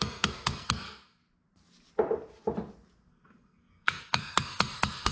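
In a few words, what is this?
hand tool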